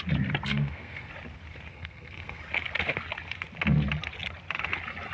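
Sea water slapping against a small fishing boat's hull, with scattered light knocks and rustles as a caught fish and its line are handled.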